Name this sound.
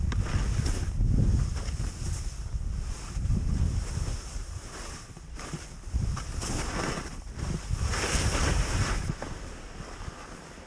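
wind noise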